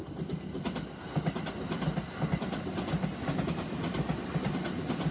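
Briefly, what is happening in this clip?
Level-crossing warning bell ringing steadily.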